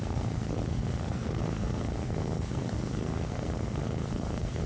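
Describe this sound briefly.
Kitten purring steadily, a soft low rumble.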